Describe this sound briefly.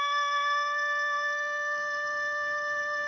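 Rooster crowing: two short opening notes.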